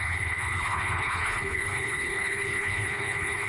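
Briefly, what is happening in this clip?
BMW S1000RR's inline-four engine at race speed, recorded on board the bike with wind rush.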